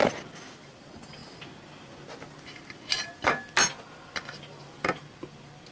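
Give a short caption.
Kitchen crockery and utensils being handled on a counter: scattered clinks and knocks.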